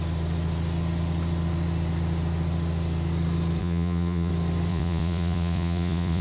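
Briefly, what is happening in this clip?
Case IH Puma 155's six-cylinder diesel engine working under load as the tractor pulls a mounted reversible plough, heard from inside the cab.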